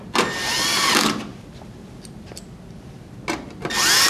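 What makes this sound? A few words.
drill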